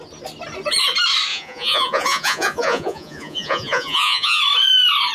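Chickens clucking and a rooster crowing, with a long crow over the last second and a half and a few short knocks in between.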